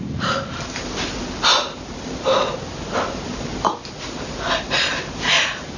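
A woman breathing audibly in short, breathy puffs and huffs, about seven of them, with a sharp click about three and a half seconds in.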